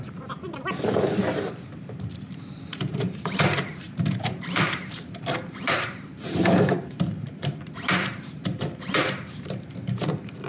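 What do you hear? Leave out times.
Cordless Porter-Cable nail gun firing nails into the side of a wooden frame.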